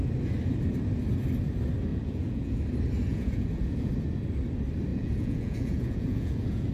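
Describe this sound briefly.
Freight train of covered hoppers and tank cars rolling steadily past: a continuous rumble of steel wheels on rail with scattered faint clicks.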